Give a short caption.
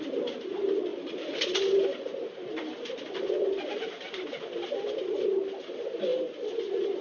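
Many racing pigeons cooing over one another in a steady, wavering low chorus, with a few brief rustles.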